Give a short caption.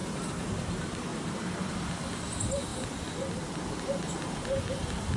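Shiba Inu puppy held on its back, giving a few small squeaks and grunts.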